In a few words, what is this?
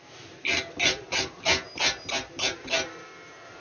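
rasp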